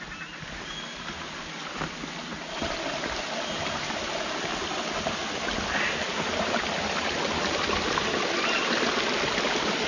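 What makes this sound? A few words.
stream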